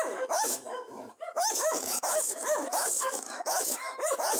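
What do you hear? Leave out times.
Dutch Shepherd bitch barking and snarling aggressively in quick, repeated bursts.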